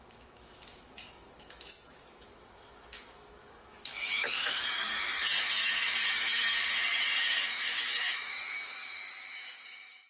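Light clicks and taps, then, about four seconds in, a Dremel rotary tool switches on. Its whine rises quickly to a steady high pitch, runs for about six seconds while working the hard seed carpel, and cuts off at the end.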